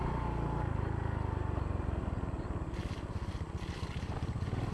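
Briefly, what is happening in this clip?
Yamaha scooter engine running under way on a rough dirt track, its note rising and falling several times as the throttle is opened and eased.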